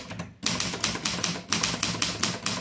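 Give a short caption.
Litton Royal 203 manual portable typewriter being typed on in quick runs of keystrokes, the typebars clacking against the platen, with short pauses between runs.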